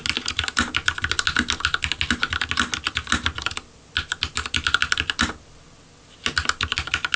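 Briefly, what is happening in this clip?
Typing on a KEMOVE 61 SnowFox 60% mechanical keyboard fitted with hand-lubed (Krytox mix) Gateron Red linear switches and modded stabilizers: fast runs of keystrokes broken by short pauses several times.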